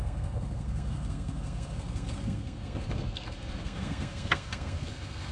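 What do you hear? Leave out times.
A motor vehicle running, a steady low engine and road rumble with scattered rattles and clicks.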